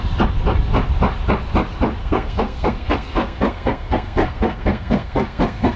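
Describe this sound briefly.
Steam locomotive pulling away with a train of coaches.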